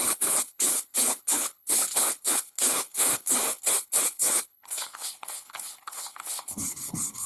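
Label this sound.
spray gun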